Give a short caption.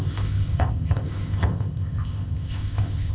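Pipe wrenches clicking and clanking against black iron gas pipe and fittings as the jaws are set, rocked and slip, a cheap wrench that has no grip. The sharp metal knocks come irregularly.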